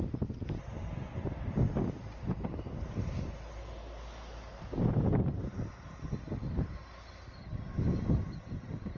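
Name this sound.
wind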